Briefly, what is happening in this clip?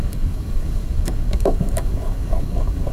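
Small screws and a precision screwdriver clicking and tapping against a smartphone's plastic frame as screws are set and driven.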